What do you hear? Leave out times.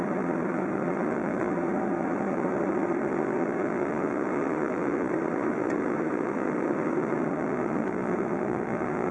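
Car engine and tyre noise heard from inside the cabin while driving at steady speed. The engine's drone holds steady, with its pitch shifting up and down a few times.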